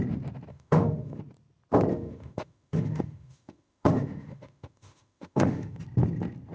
Vent Crawling
A simulation of the noise someone might make crawling through a vent.
-ME Studios
Action, Clang, Crawl, Metal, Steps, Vent